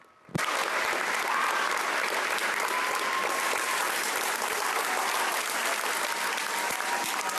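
Audience applause that breaks out suddenly less than half a second in and then carries on at a steady level.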